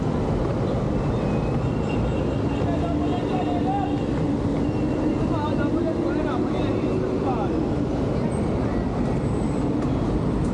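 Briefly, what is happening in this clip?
Busy market street ambience: many voices chattering in the background over running vehicle traffic.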